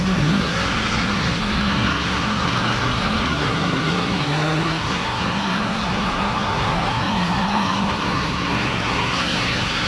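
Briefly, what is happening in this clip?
Crown Victoria 4.6L V8 in a 1961 Ford F100 held at high revs during a burnout, the rear tyres spinning and squealing on pavement.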